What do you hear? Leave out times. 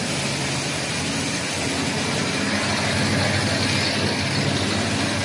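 Automatic blanket hemming machine running.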